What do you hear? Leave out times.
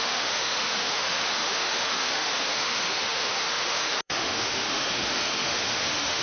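Mountain stream rushing over rapids and small cascades between boulders: a loud, steady rush of whitewater.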